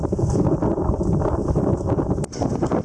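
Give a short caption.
Wind buffeting the microphone, a loud steady rumble.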